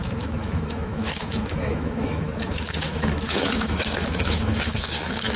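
Trading cards being handled and flipped through: cards sliding and scraping against one another, with light rustling and small clicks in a few short bouts, the longest in the second half.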